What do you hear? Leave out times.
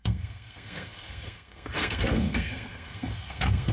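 Scraping, rustling and a few dull knocks of someone squeezing through a narrow gap beside a wooden cabinet.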